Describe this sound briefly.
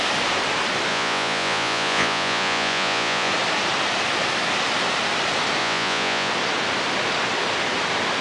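Steady rush of a mountain stream, an even hiss of water that does not change.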